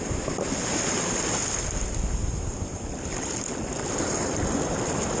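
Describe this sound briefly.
Surf washing up the beach, with wind buffeting the microphone.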